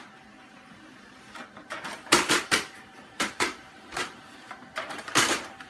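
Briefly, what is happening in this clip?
A multifunction printer running and feeding paper.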